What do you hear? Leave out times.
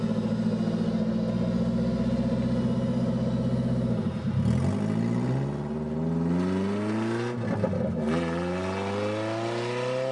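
Toyota 4A-GE twin-cam four-cylinder engine in a Lotus Europa, running on open headers with no muffler, revving hard and accelerating up through the gears, its pitch climbing and dropping at each shift.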